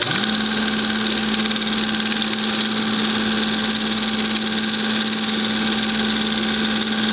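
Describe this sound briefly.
Home-movie film projector starting up: a few clicks.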